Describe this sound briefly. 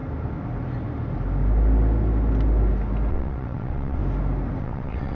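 Car engine running at a crawl, heard from inside the cabin, with a deep low rumble swelling up several times.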